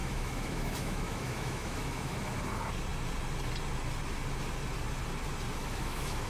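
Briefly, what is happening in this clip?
Heavy tracked armoured vehicles' engines running, a steady low rumble and hum with no sudden events.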